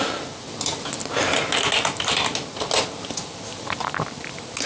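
Typing on a computer keyboard: a quick run of key clicks, then a few scattered clicks near the end.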